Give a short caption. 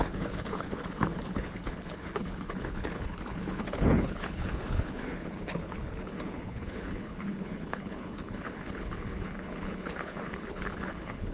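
Mountain bike riding over rough trail: wind buffeting the microphone, steady tyre rumble and frequent knocks and rattles from the bike.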